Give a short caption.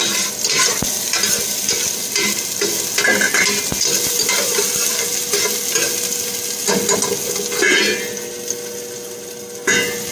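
Diced onion sizzling in hot oil in a stainless steel pot, with a metal spatula clinking and scraping against the pot as it is stirred.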